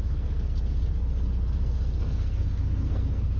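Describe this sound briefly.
A fishing boat's engine running steadily with a low rumble.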